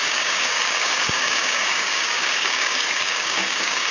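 Chopped tomatoes and sliced onions sizzling steadily in hot oil in a pan, with one light knock about a second in.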